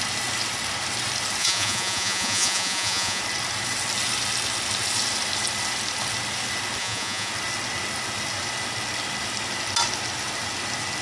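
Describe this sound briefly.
Battered cauliflower florets sizzling as they shallow-fry in oil in a nonstick wok.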